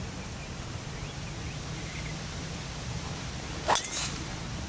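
A driver strikes a teed golf ball: one sharp crack about four seconds in, with a brief ring after it, over faint outdoor background.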